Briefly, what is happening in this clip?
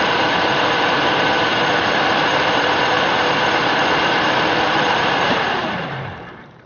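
Small metal lathe running steadily while a carbide insert turns a short metal pin.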